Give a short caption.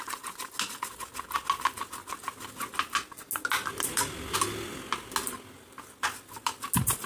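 Plastic spoon beating egg yolk and castor oil in a small metal cup.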